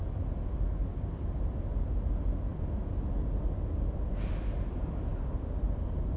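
Diesel locomotives of an approaching Norfolk Southern freight train heard from a distance: a steady low rumble, with a short hiss about four seconds in.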